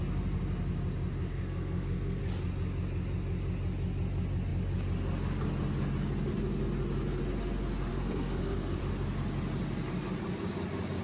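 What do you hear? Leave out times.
Ford 6.7 Power Stroke V8 turbodiesel being started for the first time after its fuel system was opened up: a brief crank.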